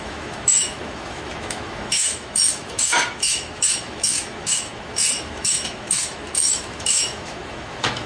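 Hand ratchet clicking on its return strokes as the bolts of a Ford 9-inch pinion support are run down, drawing the support in against its new rubber O-ring seal. The strokes come quickly, about two a second, and a few looser clicks follow near the end.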